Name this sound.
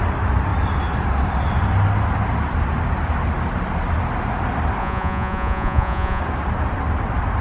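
ambient noise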